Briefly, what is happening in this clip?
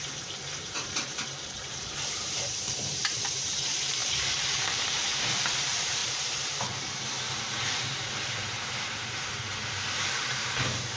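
Stir-frying in a carbon-steel wok: hot oil sizzling while a metal spatula scrapes and tosses the food.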